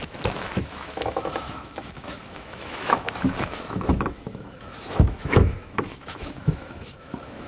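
Irregular knocks, clicks and clatter of things being handled, with a few heavier thumps about five seconds in.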